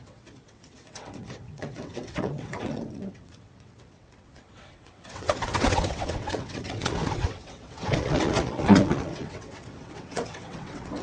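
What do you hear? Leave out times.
Domestic pigeons cooing, repeated low calls throughout.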